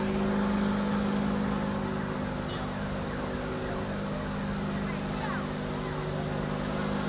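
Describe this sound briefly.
A loud, steady engine drone at a fire scene.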